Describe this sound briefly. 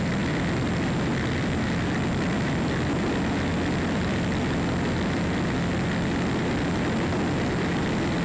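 Small propeller plane's engine droning steadily in flight, heard loud from inside the cabin: an even hum with steady low engine tones.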